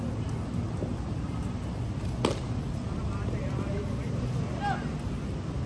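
Cricket bat striking the ball once, a single sharp crack about halfway through, over a steady low rumble of background noise.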